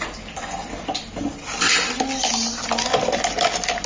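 A spoon stirring instant coffee in a plastic cup: a brief louder scrape about two seconds in, then a fast run of small clicks and scrapes against the cup.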